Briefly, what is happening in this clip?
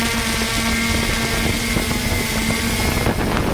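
A motor humming steadily over loud rushing air noise.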